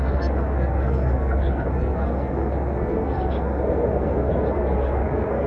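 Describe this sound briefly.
Open-air park ambience: small birds chirping faintly and often over a steady low rumble.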